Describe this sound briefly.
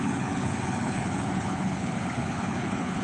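John Deere 7750i self-propelled forage harvester chopping maize, running with a loud, steady drone together with the tractor hauling the forage wagon beside it. The sound eases slowly as the machines work away.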